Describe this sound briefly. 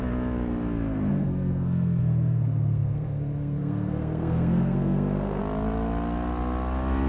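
1993 Suzuki GS500E's air-cooled parallel-twin engine through a Takkoni slip-on exhaust with its dB-killer fitted, heard from on the bike while riding hard: the exhaust note climbs in pitch under acceleration and falls off again several times as the rider accelerates out of bends and rolls off into them. A low wind rumble runs underneath.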